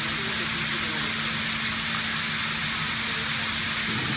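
Steady rush of water in a scale-model flood barrage as the crest gates open and water spills over them into the pool below, with a steady low hum running under it.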